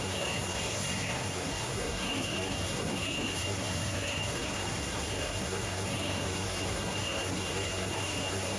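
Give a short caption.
Steady foundry machinery noise with a low hum, broken by a few faint high beeps and a couple of brief clicks.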